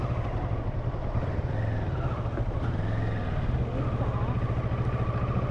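Kawasaki Versys 650's parallel-twin engine running steadily at low revs as the motorcycle rolls slowly.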